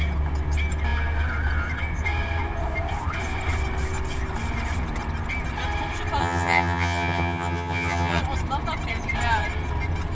bernhard-nocht str 16 to the antipodes
movement and inadvertant sound collusion
Deutschland, European Union